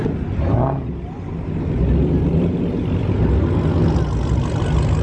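Muscle-car engines and exhausts rumbling low and steady as cars crawl in a line, heard from inside a car. The rumble dips briefly and swells again about two seconds in.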